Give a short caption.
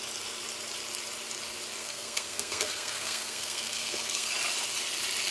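Brinjal pieces sizzling in oil in a nonstick kadai, a steady hiss, while a spatula stirs and turns them in the pan.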